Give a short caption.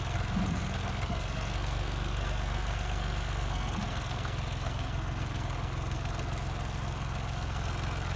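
John Deere 2240 tractor's diesel engine running steadily at low revs while its front loader pushes a heavy vehicle at walking pace.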